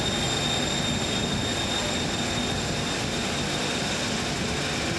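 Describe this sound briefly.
Bangkok Skytrain Siemens EMU-A electric train running in and slowing into an elevated station.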